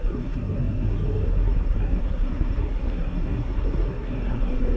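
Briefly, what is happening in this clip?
VW Sharan 2.0 TDI four-cylinder turbodiesel, Stage 1 remapped, pulling under hard acceleration, heard from inside the cabin over road rumble. Its note climbs steadily in pitch and drops back a few times where it shifts up a gear.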